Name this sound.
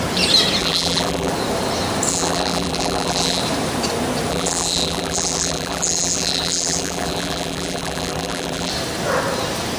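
bird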